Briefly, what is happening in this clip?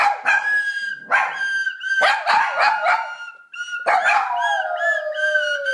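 A small dog howling along with a recorder.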